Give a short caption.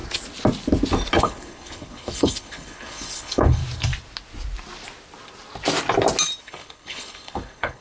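Irregular metallic clinks and knocks from a steel suspension arm being handled and shifted in a bench vise.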